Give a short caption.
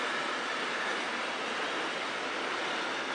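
A long intermodal freight train's wagons rolling past close by: a steady, loud noise of steel wheels on the rails.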